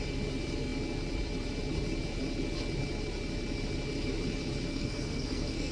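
Alexander Dennis Enviro300 single-deck bus idling at the stop with its doors open: a steady diesel engine rumble with a thin, steady high whine above it.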